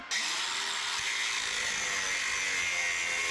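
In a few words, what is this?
angle grinder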